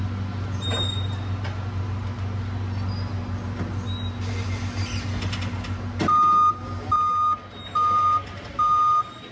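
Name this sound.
forklift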